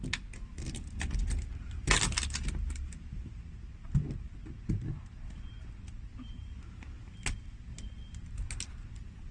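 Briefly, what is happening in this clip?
Thin plastic wrap crinkling and crackling as it is peeled by hand off an L.O.L. Surprise ball. Scattered small crackles.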